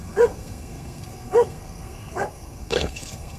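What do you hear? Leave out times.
A dog barking.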